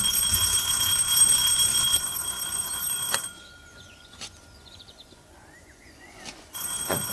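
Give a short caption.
Electric doorbell ringing.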